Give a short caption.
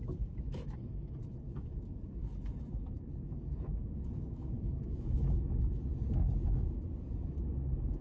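Car road noise from inside a moving car.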